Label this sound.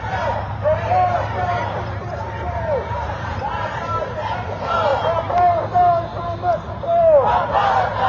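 crowd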